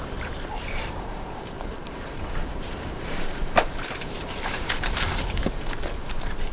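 Waterbuck drinking at a waterhole: soft lapping and splashing of water, with scattered small clicks and one sharp tick about three and a half seconds in.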